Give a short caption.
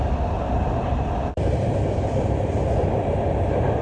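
Steady rumble and running noise of a Lahore Orange Line metro train, heard from inside the carriage as it travels between stations.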